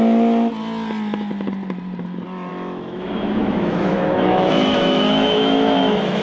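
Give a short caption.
Classic racing car engines running hard under full throttle up a hillclimb, the pitch rising and dropping as they pull through the gears. Several different cars are heard in turn, the sound changing abruptly between them several times.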